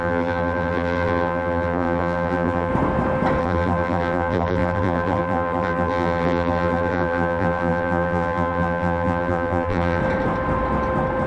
berlin: sonnenallee - A100 - bauabschnitt 16 / federal motorway 100 - construction section 16: demolition of a logistics company
crane with grapple demolishes the building, excavator with mounted jackhammer demolishes building elements, fog cannon produces a curtain of micro droplets that binds dust, noise of different excavators
the motorway will pass at a distance of about 20 meters
the federal motorway 100 connects now the districts berlin mitte, charlottenburg-wilmersdorf, tempelhof-schöneberg and neukölln. the new section 16 shall link interchange neukölln with treptow and later with friedrichshain (section 17). the widening began in 2013 (originally planned for 2011) and will be finished in 2017.
sonic exploration of areas affected by the planned federal motorway a100, berlin.
february 2014
Berlin, Germany